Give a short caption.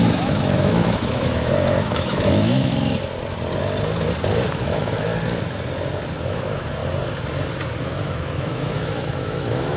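Enduro dirt bike engines revving up and down under load as riders climb a loose, rocky slope, the pitch rising and falling with the throttle.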